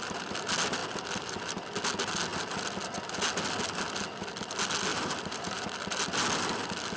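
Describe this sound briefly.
Small engine of a rail motorcar running steadily as it travels along the track, with the wheels clattering on the rails throughout.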